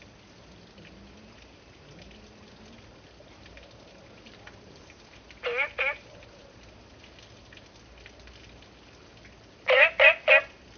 Green House Hostel, Puli Township - Frog calls
Frog calls
Zoom H2n MS+XY